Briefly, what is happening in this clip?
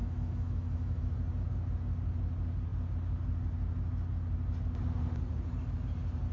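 Steady low drone of a fast ferry's engines running, heard from the open deck.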